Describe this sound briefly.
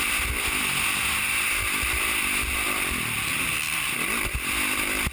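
Dirt bike engine revving up and down repeatedly as it is ridden hard on a motocross track, heard from a helmet-mounted camera with wind buffeting the microphone. Scattered sharp knocks from the rough track run through it.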